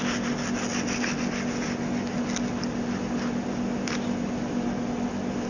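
A cleaver slicing through a mango along its seed on a wooden chopping board, mostly soft, with two faint clicks, over a steady low hum.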